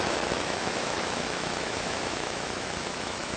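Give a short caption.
Steady hiss of static from an 11-meter (CB) radio receiver tuned to 27.285 MHz, with no strong signal coming through on a weak band.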